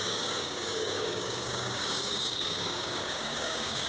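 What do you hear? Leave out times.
Engines of several demolition derby cars running in the arena, a steady loud engine noise.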